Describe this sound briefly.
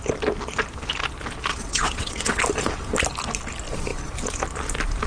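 Close-miked eating sounds: jjajangmyeon black bean noodles being slurped and chewed, with wet, sticky mouth clicks throughout.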